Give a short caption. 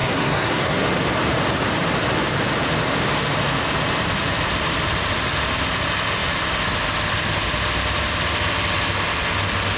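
Toyota 2UZ-FE 4.7-litre V8 running steadily and loudly, burning off raw fuel that had flooded its cylinders during a crank-no-start.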